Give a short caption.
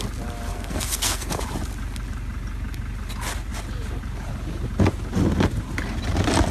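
Scattered soft knocks and rustles as an Icelandic horse's muzzle and forelock brush against the phone, over a steady low rumble of wind on the microphone.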